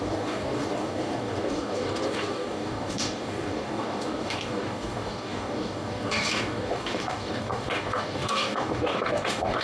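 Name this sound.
pot of gravy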